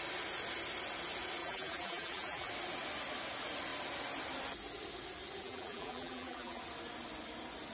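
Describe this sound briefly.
Air being let out of the rear air-ride bags of a 1964 Ford F100.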